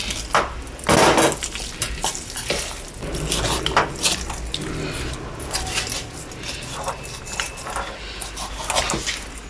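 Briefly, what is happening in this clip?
Knife cutting and scraping raw chicken meat away from the breastbone.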